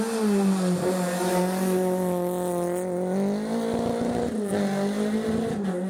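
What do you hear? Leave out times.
Renault Clio Group A rally car's engine held at high revs as it comes past close by, its pitch dipping and climbing with lifts and gear changes.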